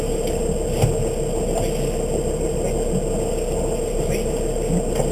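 Motorboat engine running steadily: a low rumble with a constant hum.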